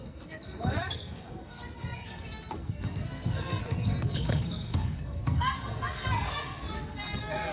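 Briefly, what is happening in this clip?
A basketball bouncing on a gym's hardwood floor during play, with spectators shouting and clapping in a large echoing hall.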